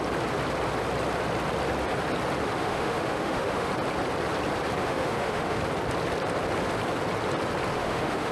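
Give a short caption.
Shallow river water rushing steadily over rocks and through the gaps between stone stepping stones.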